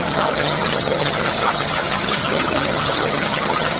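Water of a small man-made cascade running over stones into a pond: a steady trickle and rush.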